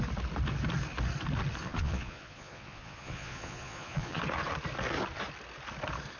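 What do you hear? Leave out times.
Mountain bike riding a rough dirt trail.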